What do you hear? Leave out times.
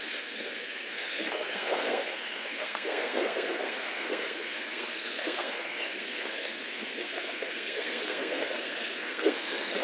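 Steady rushing noise of water along the shore, with a few brief small knocks from handling the gear.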